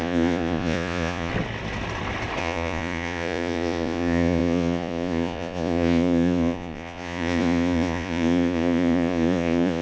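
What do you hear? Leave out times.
Dirt bike engine heard from on the bike, revs rising and falling constantly as the throttle is worked over rough trail.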